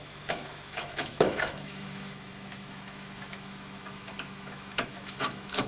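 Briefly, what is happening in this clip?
Clicks and plastic scrapes of AT power connectors being pushed onto a motherboard's 12-pin AT power block, in two clusters.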